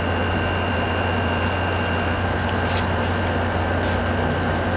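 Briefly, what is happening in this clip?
A steady low machine hum with an even rushing noise, unchanging throughout, like a room fan or air-conditioning unit running.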